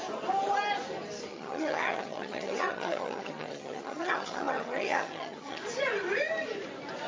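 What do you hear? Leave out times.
Many people chatting at once, overlapping conversations with no one voice standing out.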